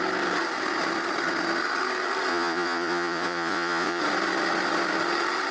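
Jigsaw mounted under a table running steadily as its blade cuts through a piece of plywood, the sound starting to die away at the very end.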